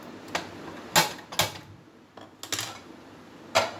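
About seven sharp metal clanks and knocks, some ringing briefly, as a black non-stick kadai is handled and set onto a gas stove's metal burner grate.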